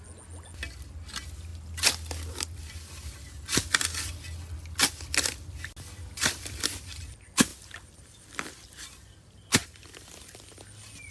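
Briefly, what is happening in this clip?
Splashing and wet mud slapping into shallow water as a man wades and digs earth from a ditch bank with a hoe to build a small dam.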